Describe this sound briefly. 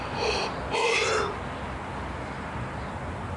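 A man's non-speech vocal sounds.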